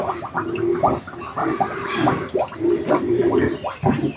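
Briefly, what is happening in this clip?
Domestic pigs grunting over and over, a near-continuous run of short low grunts.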